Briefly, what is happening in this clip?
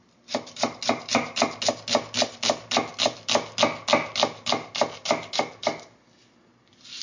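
Chef's knife chopping onion on a wooden cutting board: runs of steady, even strokes.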